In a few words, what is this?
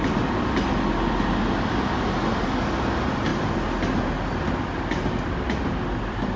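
diesel train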